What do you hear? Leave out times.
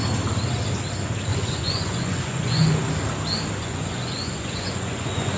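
Insects droning steadily at a high pitch, with a quick repeated chirping over them.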